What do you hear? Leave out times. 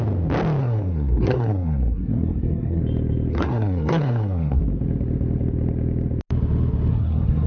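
Suzuki Hayabusa's inline-four engine through an aftermarket Racefit exhaust, revved in neutral. It opens on a loud, deep steady drone.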